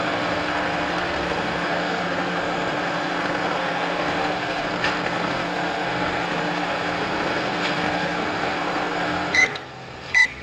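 Steady fan noise with a low electrical hum from the microwave-inverter induction heater running. It cuts off about nine and a half seconds in, and the microwave's control panel starts beeping, about three short high beeps less than a second apart, as its timer runs out.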